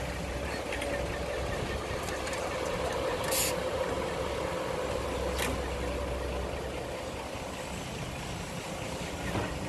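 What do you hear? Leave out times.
Cat 312B hydraulic excavator's diesel engine running steadily under digging load, with a few sharp knocks from the bucket and boom.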